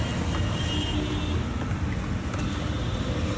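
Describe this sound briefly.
Steady road traffic noise from passing vehicles, mostly deep, with no distinct events.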